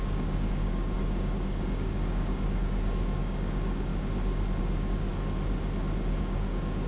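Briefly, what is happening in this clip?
Steady background hiss with a low electrical hum and no distinct events: the recording's room and microphone noise.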